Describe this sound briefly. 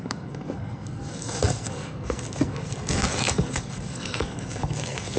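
Hands handling a cardboard model-kit box and its packaging: cardboard rubbing and sliding, with scattered sharp taps and knocks. The handling gets busier.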